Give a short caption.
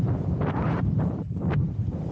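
Wind rushing over the camera's microphone as a skier speeds down a powder slope, with skis running through the snow.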